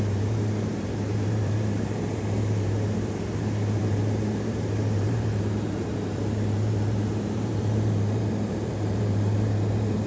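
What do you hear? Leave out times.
Cabin drone of a Harbin Y-12E's twin turboprops on approach to land.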